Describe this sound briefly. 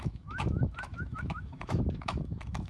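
Hooves of a palomino Andalusian drawing a single carriage, a steady, even clip-clop on asphalt over a low rumble.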